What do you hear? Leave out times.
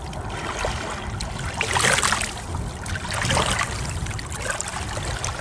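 Shallow lake water lapping and trickling among shoreline rocks, coming in gentle swells, with a low wind rumble on the microphone.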